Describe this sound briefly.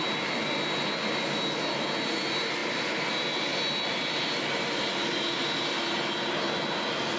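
Boeing 767's twin jet engines running at taxi power as the airliner rolls past: a steady rush of engine noise with a thin high whine over it and a lower hum.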